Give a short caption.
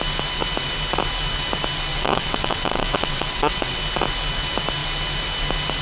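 Steady electrical hum with faint scattered clicks and crackle from an open helicopter radio channel between transmissions.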